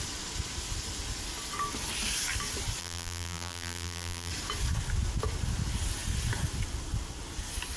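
Meat sizzling as it fries in a cast-iron pot, with a spatula stirring and scraping against the pot, most busily from about five seconds in.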